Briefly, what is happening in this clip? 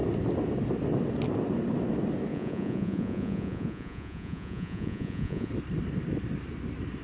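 Grimme Varitron 470 Terra Trac self-propelled potato harvester at work, lifting potatoes.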